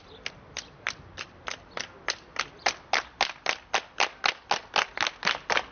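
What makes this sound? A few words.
hand clapping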